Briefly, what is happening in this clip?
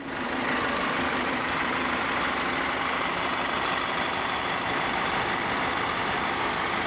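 2.8-litre inline-four turbodiesel of a 2013 GAZ Gazelle idling steadily, heard under the open hood.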